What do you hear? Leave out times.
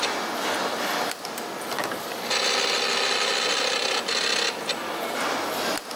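Simco CNC-620R spring-forming machine cycling.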